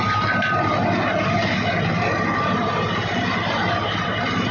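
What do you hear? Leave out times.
Pile-rig winch machine's engine running steadily.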